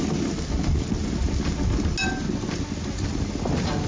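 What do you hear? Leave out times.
Low, steady kitchen handling noise while food is worked in cookware.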